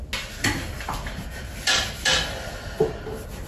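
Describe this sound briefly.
A cloth wiping hard surfaces, with a few light knocks and clunks as household objects are handled.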